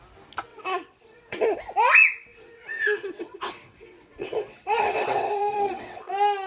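Toddler laughing and squealing in short bouts, ending in a long high-pitched squeal near the end.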